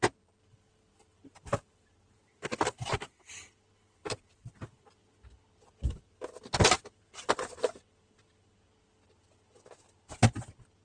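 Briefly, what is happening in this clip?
Plastic housing parts of a Scarlett vacuum cleaner being handled and fitted back together during reassembly: scattered irregular clicks and knocks with a few short scrapes.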